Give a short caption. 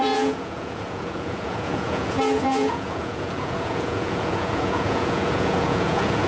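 Steady running noise inside the cab of a WDP4B (EMD GT46PACe) diesel-electric locomotive in motion.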